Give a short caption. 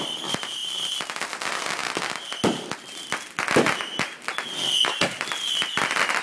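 Fireworks going off in quick succession: repeated sharp bangs of aerial bursts over a continuous crackle.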